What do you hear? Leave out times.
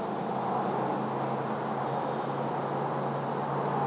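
Steady low drone of a distant engine, swelling and fading, under outdoor ambience.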